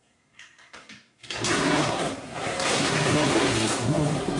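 A few small clicks, then about a second and a half in an electric outboard motor starts. It spins a 3D-printed propeller submerged in a box of water, giving loud, steady churning and splashing water over a low motor hum.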